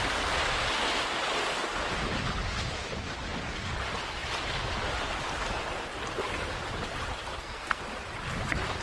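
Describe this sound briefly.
Wind buffeting the microphone with a low rumble, over sea waves washing and splashing against shoreline rocks.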